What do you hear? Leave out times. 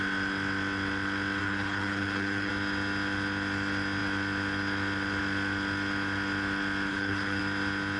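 Aerotrike Safari ultralight trike's engine running steadily at taxi power.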